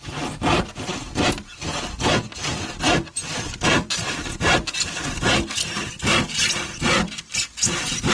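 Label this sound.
hand saw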